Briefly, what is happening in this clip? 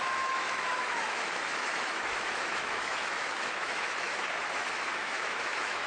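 Audience applauding steadily.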